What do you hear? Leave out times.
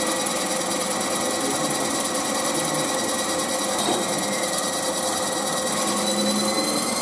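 Haas TL-2 CNC lathe running under cut: a steady whine from the spindle drive over the hiss and chatter of the tool cutting the workpiece.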